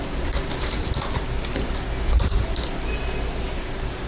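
Computer keyboard keystrokes: a short, irregular run of separate key clicks, the loudest a little over two seconds in.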